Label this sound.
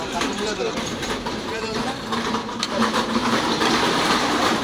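street ambience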